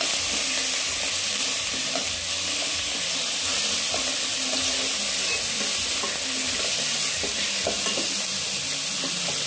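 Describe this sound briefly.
Pork rib pieces sizzling steadily as they sear in a little hot oil with minced onion in a stainless steel pot.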